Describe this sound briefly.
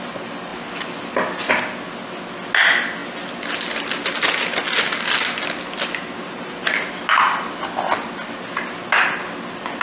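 A plastic measuring cup scooping flour from a plastic bag and knocking against a glass mixing bowl: a handful of sharp clicks and taps.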